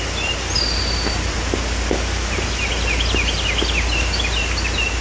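Birds chirping outdoors over a steady low background rumble: a short whistled note about half a second in, then a quick run of high chirps through the second half. One sharp click partway through.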